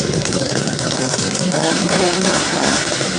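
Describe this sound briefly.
Power sprayer's small petrol engine being rope-started after a carburetor repair.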